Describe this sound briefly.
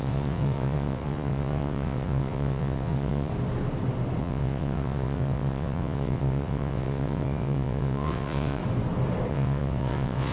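Steady low hum and rumble.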